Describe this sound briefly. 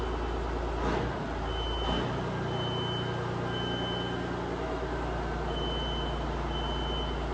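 Caterpillar 3406B inline-six diesel in a Peterbilt 359 idling through straight pipes on its first run after an engine swap.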